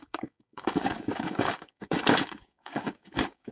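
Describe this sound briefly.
Hand tools rattling and knocking in a plastic toolbox tray as a hand rummages through it and shifts the tray.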